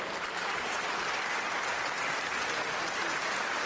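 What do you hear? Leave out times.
Arena crowd applauding: dense, steady clapping.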